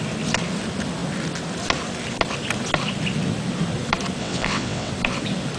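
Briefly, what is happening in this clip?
Male tortoise ramming the female's shell in courtship.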